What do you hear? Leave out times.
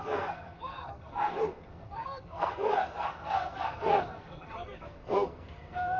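A squad of parade troops shouting and chanting in unison as they jog past in formation.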